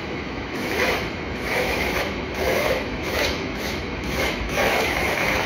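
Pencil scratching across a primed canvas in a series of short strokes, about one or two a second.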